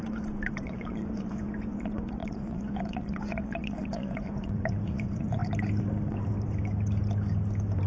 Matheson Hammock County Park, Old Cutler Road, Miami, FL, USA - Falling Tide
October Bayside. Water flowing from pipe during falling tide. Clicking sounds produced by Mangrove Crabs. Cars on nearby road, dog barking in distance.
23 October 2014, 14:52